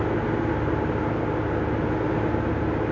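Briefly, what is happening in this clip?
A ferry's engines running steadily, heard from inside the ship: a constant low hum with a few steady tones.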